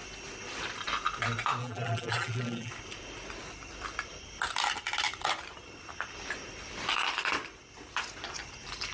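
Footsteps crunching and clinking over broken glass and debris, a scatter of sharp clicks, with two louder clattering clusters about four and a half and six and a half seconds in.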